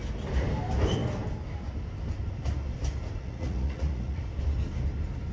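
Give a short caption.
Container wagons of a freight train rolling past close by: a steady low rumble of steel wheels on rail.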